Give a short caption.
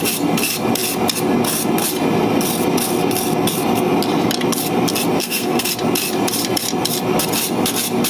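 Hand hammer striking hot steel on an anvil, shaping a snake forged from a farrier's rasp.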